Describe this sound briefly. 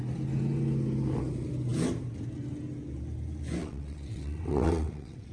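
Classic cars driving past one after another, each engine swelling up and fading as it goes by, about six pass-bys over a steady low engine drone.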